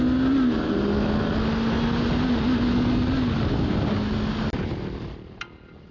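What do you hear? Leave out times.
Sport motorcycle engine running loudly under way, its pitch rising and dipping a few times, with wind rush, heard from the rider's own camera.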